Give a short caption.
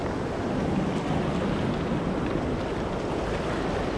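Shallow surf washing around a wader's legs, with wind buffeting the microphone: a steady rush of water and wind.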